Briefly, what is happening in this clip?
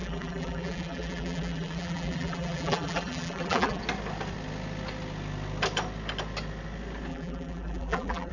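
A New Holland mini excavator's diesel engine running steadily while its bucket digs sticks and mud out of a beaver dam in a stream, with scattered sharp cracks and knocks of branches and the bucket, over the rush of flowing water.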